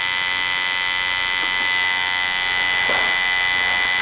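Steady electrical hum with a high-pitched whine, cutting off suddenly near the end.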